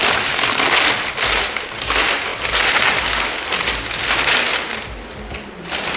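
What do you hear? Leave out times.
Protective coverings being pulled off a freshly painted car and crumpled up.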